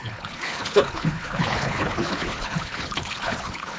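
Sea water lapping and splashing against the hull of a small outrigger boat, a steady wash of noise.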